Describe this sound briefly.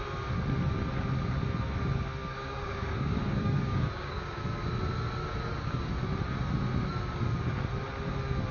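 Multirotor drone's electric motors and propellers heard from its onboard camera: a steady whine that wavers slightly in pitch as it climbs. Prop wash rumbles and buffets the microphone underneath the whine.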